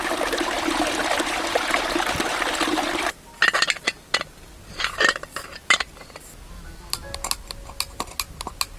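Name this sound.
water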